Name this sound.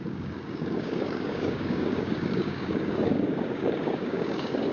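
tractor engine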